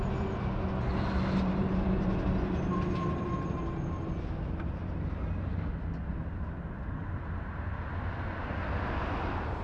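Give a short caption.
Traffic passing on a city road.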